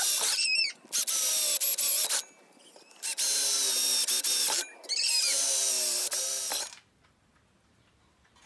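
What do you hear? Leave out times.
Electric drill boring through a steel bracket on a gas tank in four loud bursts, the bit squealing as it cuts. Later a fainter, steady hiss of an aerosol spray-paint can being sprayed.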